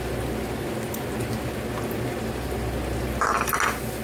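A utensil stirring thick cream sauce in a metal frying pan, with soft wet sounds, then a quick cluster of knocks and scrapes against the pan near the end. A steady low hum runs underneath.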